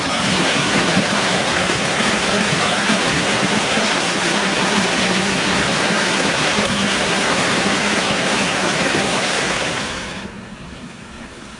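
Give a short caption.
Rushing water, like a stream flowing over rocks.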